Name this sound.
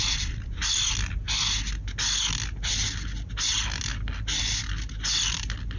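marker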